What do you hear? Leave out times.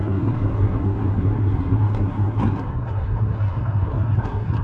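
Steady low rumble of road traffic heard from a moving bicycle.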